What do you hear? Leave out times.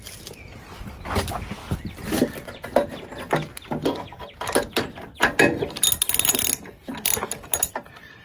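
Socket ratchet clicking and metal tool clatter while spark plugs are worked loose and pulled from a lawn mower engine.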